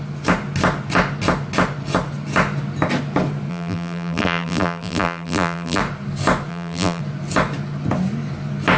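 Kitchen knife slicing garlic cloves thinly on a plastic cutting board: quick, sharp taps of the blade hitting the board, about three a second and unevenly spaced. A steady low hum runs underneath.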